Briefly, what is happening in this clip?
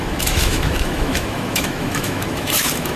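Jewellery and its clear plastic packets being handled: irregular light clicks and crinkles.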